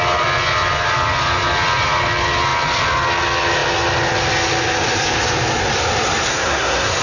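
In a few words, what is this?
jet engine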